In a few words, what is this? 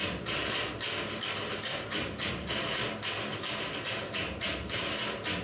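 percussion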